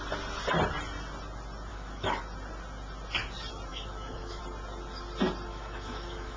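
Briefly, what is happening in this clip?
Scattered, irregular knocks and clicks over a low steady room hum.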